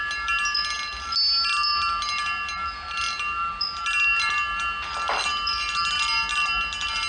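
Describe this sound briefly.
Stemmed wine glasses on a metal tray ringing and chiming, many high tones held and overlapping.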